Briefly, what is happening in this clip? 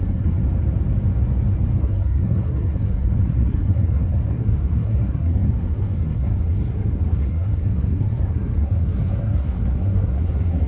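Steady low rumble inside the cabin of a Boeing 787-9 taxiing, its engines at taxi power and the wheels rolling over the taxiway, with a few faint thin steady tones above the rumble.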